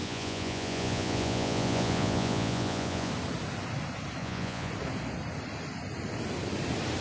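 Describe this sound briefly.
Sea surf breaking on the shore: a steady rushing wash that swells and eases in slow surges.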